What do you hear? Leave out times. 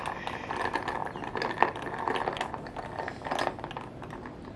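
Metal straw stirring ice cubes in a glass mug of cold coffee.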